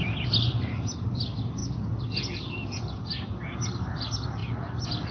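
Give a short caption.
Small birds chirping, many short high chirps in quick succession, over a low steady hum.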